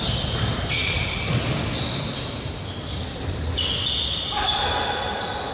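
Basketball game sounds on a gym court: sneakers squeaking sharply and repeatedly on the floor, with the ball thudding as it is dribbled.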